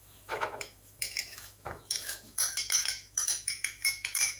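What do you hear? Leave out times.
A metal spoon clinking and scraping against a glass bowl as yogurt and wheat starch are stirred together.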